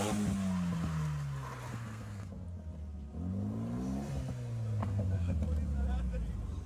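DC Avanti sports car's turbocharged four-cylinder engine revving hard as the car is drifted around on a wet road. The revs peak just under half a second in, fall away, then rise again about three and a half seconds in and fall away once more.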